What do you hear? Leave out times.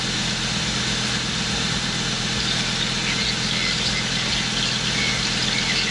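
Twin-turbo Lamborghini Huracán Performante's V10 engine idling steadily.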